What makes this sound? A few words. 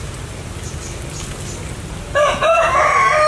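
rooster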